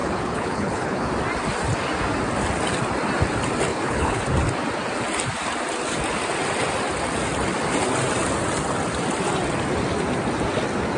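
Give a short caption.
Ocean surf washing along the shore, a steady hiss of breaking water, with wind buffeting the phone's microphone.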